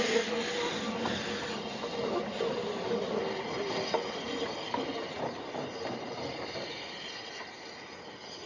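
Narrow-gauge Double Fairlie steam locomotive Merddin Emrys passing close by at low speed. The tail of its whistle dies out at the start under a burst of steam hiss, then come the running noise and scattered clicks of the wheels on the rails, fading as the train draws away.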